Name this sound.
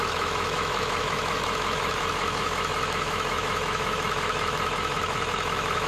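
diesel engine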